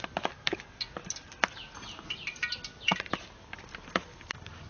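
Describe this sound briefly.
Metal spoon stirring chicken feet through thick, wet batter in a plastic bowl.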